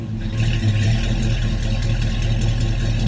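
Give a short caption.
Rebuilt 289 cubic-inch V8 of a 1967 Ford Mustang, with an upgraded four-barrel carburettor and dual exhaust, running steadily at idle just after a cold start on the first crank.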